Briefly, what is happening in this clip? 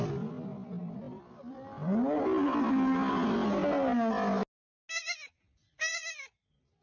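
A long, loud animal call with a rising-and-falling pitch.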